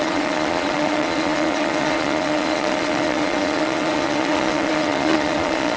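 A faint, steady hum made of two constant tones over a soft room hiss, with no distinct events.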